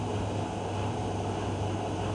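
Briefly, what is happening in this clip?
Two front-loading washing machines spinning side by side: a Miele W5748 holds its final spin at 1200 rpm with a steady hum, while a Whirlpool AWM 1400 makes a short spin burst of about 500 rpm.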